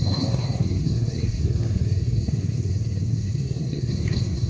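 Insects trilling steadily in high thin tones over a low steady rumble, with a couple of faint ticks.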